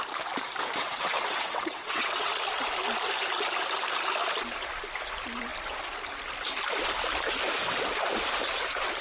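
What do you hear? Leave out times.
Shallow stream trickling over rocks.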